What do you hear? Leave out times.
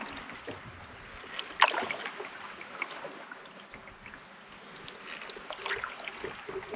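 Canoe paddle strokes in calm water.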